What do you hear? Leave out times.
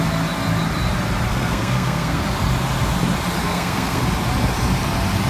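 A steady low mechanical hum under constant outdoor noise.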